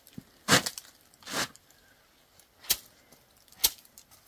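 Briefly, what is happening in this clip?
Bundled straw broom sweeping a plastic ground sheet.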